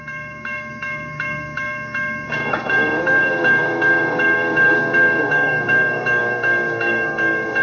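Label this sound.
crossing bell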